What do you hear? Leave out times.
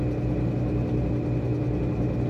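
Top-loading washing machine with a central agitator spinning a load of clothes: a steady motor whir with a constant hum and a faint high whine above it.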